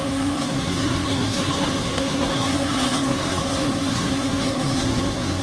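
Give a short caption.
Yanmar FX215 compact tractor's diesel engine and its PTO-driven flail mower running steadily under load, chopping standing corn stalks.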